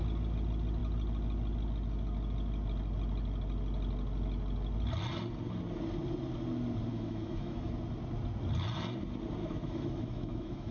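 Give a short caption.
1995 Ford F150's 302 V8 running through its exhaust, fitted with an exhaust cutout: idling, and revved up and back down several times, some revs opening with a short sharp crack.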